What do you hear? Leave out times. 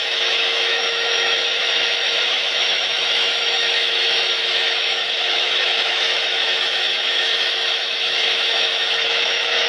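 Electric angle grinder running steadily with a sanding disc, a steady high whine with a strong hiss over it. Bamboo sticks are pressed against the spinning disc and sanded down into round pegs.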